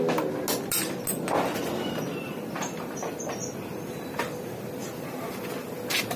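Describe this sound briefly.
Sharp metallic clinks and taps of hand tools against a motorcycle's steering head as it is dismantled to replace the steering head bearing.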